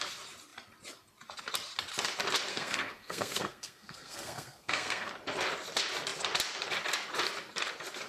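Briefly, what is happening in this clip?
Sheets of paper being handled on a workbench: crisp rustling and scraping with many small clicks, coming in stop-start bursts.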